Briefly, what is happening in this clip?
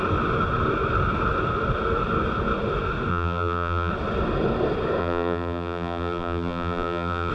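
A vehicle driving on a rain-wet road.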